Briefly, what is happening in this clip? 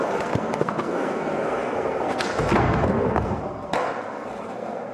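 Skateboard wheels rolling on a smooth concrete floor, a steady rumble broken several times by the thuds and clacks of tricks and landings.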